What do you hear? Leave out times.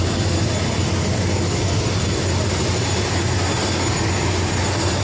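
Aircraft engine noise.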